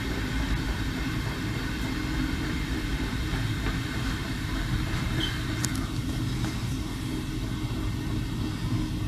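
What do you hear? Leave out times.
Passenger train running slowly on rails, heard from inside the car: a steady low rumble of wheels on track.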